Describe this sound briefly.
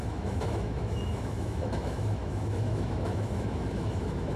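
Hankyu 1300 series electric train running, heard from inside the car: a steady rumble with the wheels clicking over rail joints.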